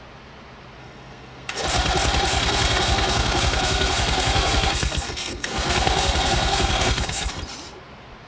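Electric starter cranking a Suzuki GT750 two-stroke triple engine with a spark plug out for a spark check: a fast, even churning rhythm that starts about one and a half seconds in, breaks off briefly midway, and stops near the end.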